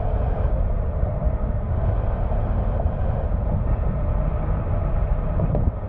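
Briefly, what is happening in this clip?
Porsche Boxster S 3.2-litre flat-six exhaust note at highway cruise, recorded close to the tailpipe.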